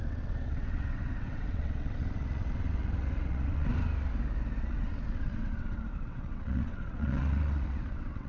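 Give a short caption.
Harley-Davidson Pan America 1250 Special's V-twin engine running at low road speed, heard from the saddle.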